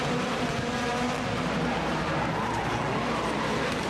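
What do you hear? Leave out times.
Rally cars' engines revving hard, rising and falling in pitch as they drift, over tyre squeal.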